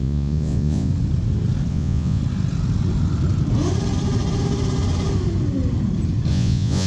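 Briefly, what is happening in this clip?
A large group of motorcycles, cruisers and sport bikes, rumbling steadily past at low speed, with single engines revving up and dropping back several times.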